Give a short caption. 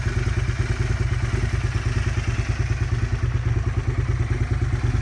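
2004 Aprilia RSV Tuono's 998 cc V-twin idling steadily through an aftermarket Carbon Can Co titanium silencer, a fast, even beat with no revs.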